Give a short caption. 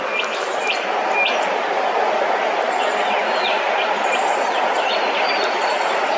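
Wild birds calling in the bush.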